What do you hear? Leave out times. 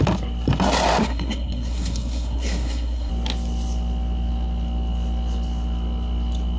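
Hollow balloon ice shell handled in gloved hands: scattered light clicks and ticks of ice.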